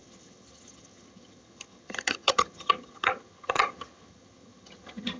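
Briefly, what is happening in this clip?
Small plastic and metal toy containers being handled and opened, with scattered clicks and knocks. Loose sequins rattle and clink in longer stretches as they are shaken out onto slime.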